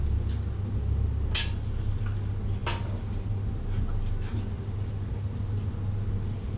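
Countertop blender motor running steadily with a low rumble, grinding hazelnuts. Two sharp clinks sound about one and a half and two and a half seconds in.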